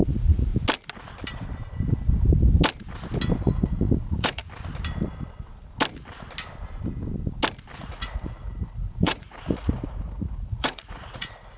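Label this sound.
pistol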